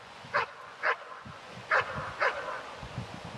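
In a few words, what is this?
dog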